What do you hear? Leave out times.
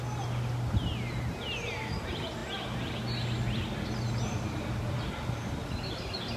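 Birds chirping outdoors.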